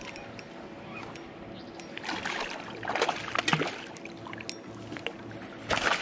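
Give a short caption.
Spinning reel being cranked against a hooked bass, its gears and ratchet clicking in irregular spells, with knocks and rustles of handling in the boat.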